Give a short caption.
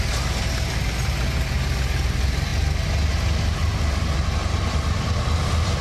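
Heavy diesel tractor engines running together in a deep, steady rumble.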